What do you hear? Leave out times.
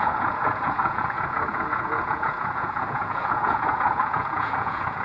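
Boat's outboard motor running steadily at low speed, pushing the panga through the water.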